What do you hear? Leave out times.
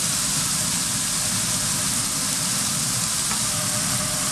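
Beef patties and onions sizzling steadily on a flat-top griddle, over a steady low hum, with a couple of faint clicks.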